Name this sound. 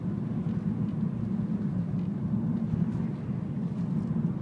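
car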